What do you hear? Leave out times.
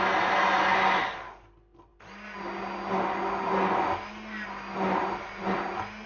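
Braun immersion hand blender running in a beaker of egg, lemon and sunflower oil, emulsifying it into mayonnaise.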